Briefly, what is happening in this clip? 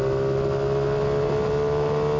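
Several pit bike engines racing together, their overlapping notes rising and falling as the riders accelerate and back off through the corners.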